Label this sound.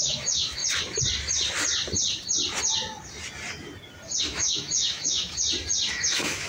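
cat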